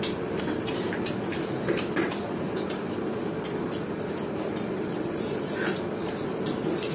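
Two people eating luchi and curry by hand: chewing, with scattered soft clicks and taps of fingers and food on the plates. One sharper click comes about two seconds in, over a steady background hum.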